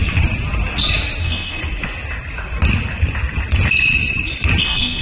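A basketball being dribbled on a gym floor, bouncing about once a second from the middle on, with short high squeaks in between.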